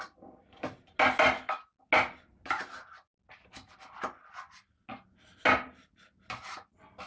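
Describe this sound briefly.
Metal cupcake tin handled with a spatula: scraping and rubbing in the cups, broken by sharp knocks of utensil and tin.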